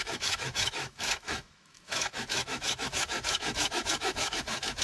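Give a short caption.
Bahco Laplander folding pruning saw cutting shallow kerfs into a partly rotted log with fast back-and-forth strokes.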